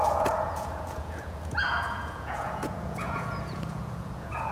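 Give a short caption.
Beagle baying while running a rabbit's track.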